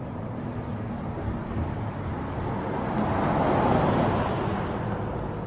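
A road vehicle passing, its tyre and engine noise swelling to its loudest about two-thirds of the way through and then fading, over a faint steady low hum.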